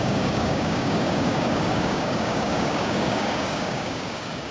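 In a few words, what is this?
ocean waves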